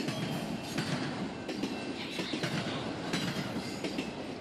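Freight train of autorack cars rolling past: steel wheels clattering over rail joints in an uneven run of sharp clacks over a steady rumble.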